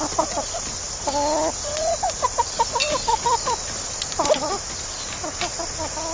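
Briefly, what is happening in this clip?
Chickens clucking.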